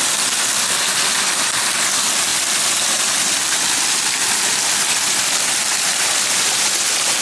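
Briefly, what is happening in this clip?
Small waterfall running and splashing over rocks: a steady rush of water.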